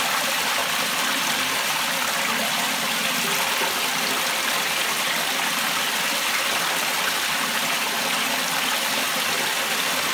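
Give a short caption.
Water jetting steadily from the holes of a perforated PVC inlet pipe onto the fleece of a homemade fleece filter, splashing and trickling down. The level stays even throughout.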